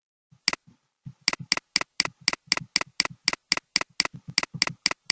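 Computer mouse button clicked rapidly and evenly, about four sharp clicks a second, starting under a second in and stopping just before the end.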